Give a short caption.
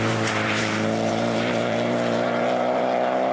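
Renault Clio rally car approaching at speed on a stage road.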